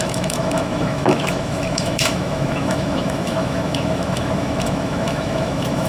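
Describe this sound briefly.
Small scattered clicks and taps of a precision screwdriver working a tiny screw into a phone's plastic charging-port module.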